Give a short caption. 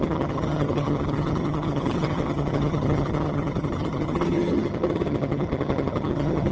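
GasGas enduro dirt bike's engine running as it is ridden over rough trail, its pitch rising and falling a few times with the throttle. Wind and trail noise rush steadily on the camera microphone.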